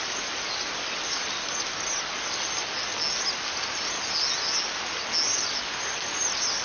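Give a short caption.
Forest ambience: many small birds chirping high over a steady hiss.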